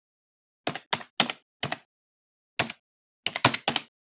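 Computer keyboard keystrokes, about nine sharp clicks in uneven bursts with short pauses between, typing along with text appearing on screen; they end about four seconds in.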